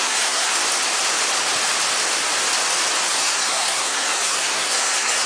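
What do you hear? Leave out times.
Loud, steady rushing noise, even and unbroken throughout, with no tones or distinct events in it.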